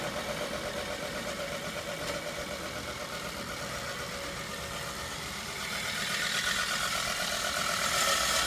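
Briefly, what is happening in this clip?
Home-built remote-controlled lawn mower running steadily as it drives across the grass.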